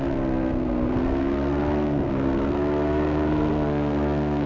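Yamaha Mio Sporty scooter's single-cylinder engine pulling at speed. Its pitch sags briefly about a second in and again about two seconds in as the throttle eases, then climbs a little and holds steady.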